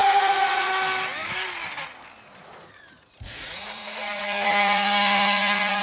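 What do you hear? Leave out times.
Power drill with a long auger bit boring into a wooden repair block, its motor pitch sagging slightly under load. After a cut, a reciprocating saw runs steadily as it cuts through the wood.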